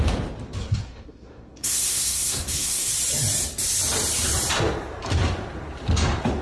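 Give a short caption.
Paint spray gun hissing in four trigger-pulled bursts as it is passed over the doors.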